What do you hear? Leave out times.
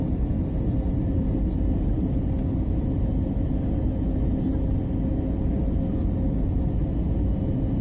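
Steady cabin noise inside an airliner descending on approach: a low rumble of the engines and airflow with a constant hum through it.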